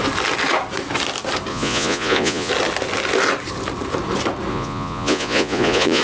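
Irregular rustling, crinkling and scraping of handled packing: polyethylene foam inserts rubbing against the cardboard box as they are lifted out, and a cushioned mailer bag being moved. Quietest a little before the end.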